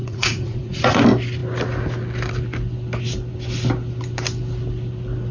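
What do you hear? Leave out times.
Hands handling banknotes and plastic storage sleeves.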